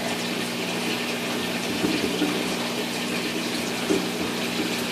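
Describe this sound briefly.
Reef aquarium's circulation running: steady trickling and splashing of moving water over a low, steady pump hum.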